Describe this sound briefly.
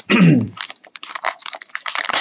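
Foil wrapper of a Panini Prizm basketball card pack crinkling as it is torn open and handled, in two stretches of rustling.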